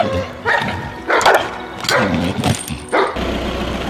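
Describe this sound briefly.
Belgian Malinois barking.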